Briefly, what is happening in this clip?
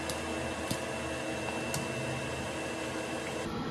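Scissors snipping through metal wire mesh.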